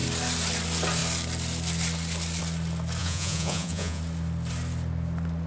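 Dry grass and tinder rustling and crunching as handfuls are packed into a metal fire pit to start a campfire.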